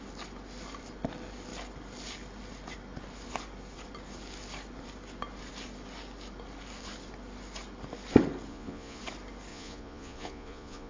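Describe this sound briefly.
Hands kneading soft butter dough in a glass mixing bowl.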